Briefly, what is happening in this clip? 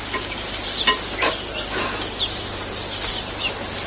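Steady hiss and low hum with scattered faint clicks and a few short, high chirps.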